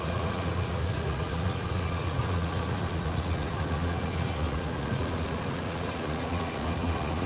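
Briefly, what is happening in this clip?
Chevrolet Silverado 2500HD pickup's engine idling steadily, heard close up with the hood open.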